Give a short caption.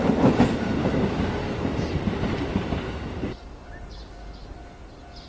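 JR Kyushu 811 series electric multiple unit approaching and passing close by, its wheels clattering over the rail joints.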